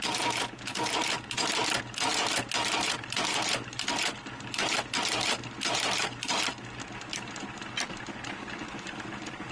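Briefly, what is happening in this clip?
Landis Blake (McKay) stitching machine sewing through a leather sole.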